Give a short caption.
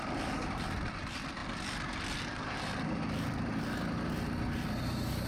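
Evinrude outboard motor running on a small boat in choppy sea, with wind buffeting the microphone and water splashing.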